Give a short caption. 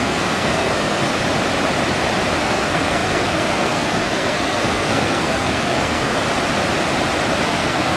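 Steady rushing of the Kravica waterfall on the Trebižat river, its water falling over tufa ledges into the pool.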